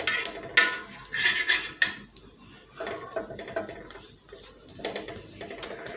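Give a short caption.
Irregular clinks and knocks of metal kitchen utensils and cookware, scattered through the stretch.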